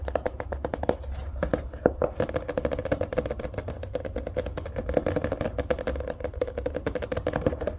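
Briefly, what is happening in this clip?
Fingertips and nails tapping quickly on a paperback book, on its page edges and its card cover: a fast, continuous run of small taps.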